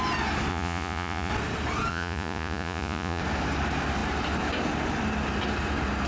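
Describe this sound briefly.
Diesel engines of hydraulic excavators running steadily while working in deep mud, with a few short metallic clanks and knocks.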